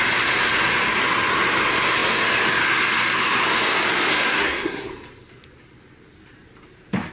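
Handheld hair dryer blowing steadily, switched off about four seconds in and winding down. Two short knocks near the end.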